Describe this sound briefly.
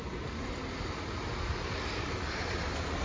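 Alexander Dennis Enviro400 double-decker bus driving slowly past close by.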